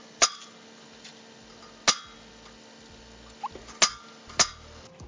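Pneumatic nail gun firing four times at uneven intervals, each shot a sharp crack with a short metallic ring, driving nails into wooden strips fitted in a stainless-steel gate frame.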